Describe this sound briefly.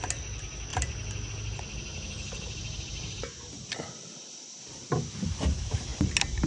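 Manual caulking gun being squeezed to run sealant along a roof seam.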